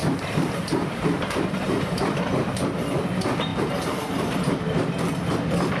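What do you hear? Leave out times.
Passenger coaches of a steam train rolling past close by, their wheels clattering rhythmically over the rail joints over a steady rumble.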